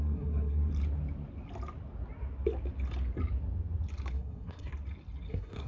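Water poured from a plastic jug into a plastic pigeon drinker, trickling and dripping, with a few light knocks along the way.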